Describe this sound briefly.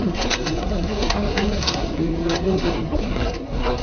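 Rally car engine heard from inside the cabin, revving up and dropping back again and again through gear changes.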